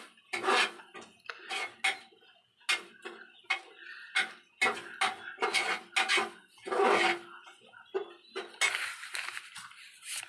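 Metal ladle scraping and clinking against the sides of a pressure cooker pot while stirring thick masala gravy. The clicks come irregularly, several a second, and thin out near the end.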